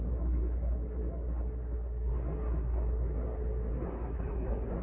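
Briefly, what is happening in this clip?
A steady low rumble of background noise.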